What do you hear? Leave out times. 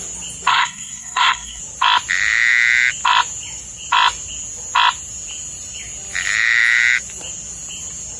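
Two male Pithecopus gonzagai monkey frogs calling during a physical clash between them.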